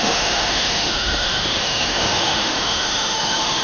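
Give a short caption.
iRobot Roomba robotic vacuum running on a rug: a steady whirring hum of its motor and brushes.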